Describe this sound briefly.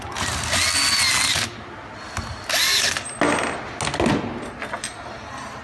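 Electric screwdriver turning screws in a sheet-metal bracket in three short runs, the motor whine rising as each run starts.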